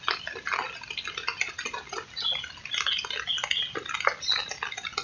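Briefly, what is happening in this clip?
A cat chewing and lapping soft rice food close by: a string of small, irregular wet smacking clicks.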